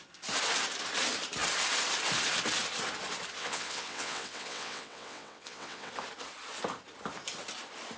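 Brown kraft packing paper crinkling and rustling in uneven spurts as hands dig through it inside a cardboard box.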